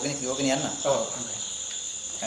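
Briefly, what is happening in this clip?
Night insects calling in a steady high chorus of several held tones that runs on without a break.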